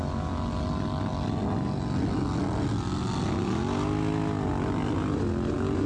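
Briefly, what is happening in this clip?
ATV engine running hard under load in muskeg mud, the revs swelling up and dropping back several times.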